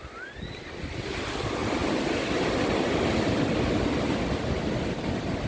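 Ocean surf: a wave breaking and washing in, its rush building over a couple of seconds and then holding loud, with some wind.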